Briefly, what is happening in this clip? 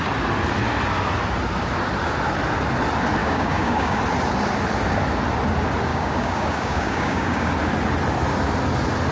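City street traffic.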